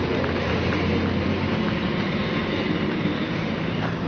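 Steady drone of road traffic: a low vehicle engine hum with road noise.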